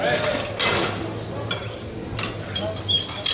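A short shout, then a single sharp metal clank about half a second in as the loaded barbell is set back into the bench-press rack, followed by a few lighter clicks and knocks.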